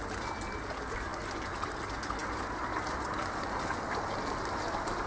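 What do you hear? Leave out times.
Steady rushing background noise with a low rumble, holding level throughout.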